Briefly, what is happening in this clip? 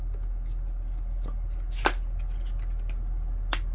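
Sharp clicks and clacks from an AR-15 rifle being handled, as its parts such as the Magpul stock are worked.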